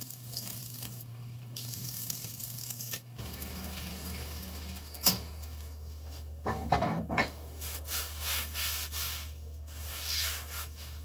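Nova 3000 wood lathe humming steadily, its hum dropping in pitch about three seconds in, with a negative rake scraper shaving lightly on the spinning acacia bowl. A click and a few knocks come around the middle, and a series of short rubbing strokes follows near the end.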